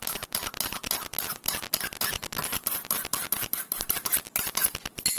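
A dull kitchen knife scraped rapidly back and forth across the unglazed foot ring of an upturned ceramic bowl to sharpen it: quick repeated gritty strokes, with one sharp clink about three and a half seconds in.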